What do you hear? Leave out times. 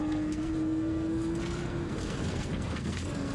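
Rally car engine, heard inside the cabin, revving hard through the gears: its pitch climbs and drops back at each upshift, several times, over constant gravel and tyre noise.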